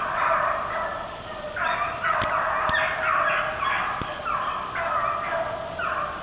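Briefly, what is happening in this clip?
A pack of rabbit-hunting dogs baying in full cry, many overlapping bawls and yelps without a break, as they run a rabbit's track.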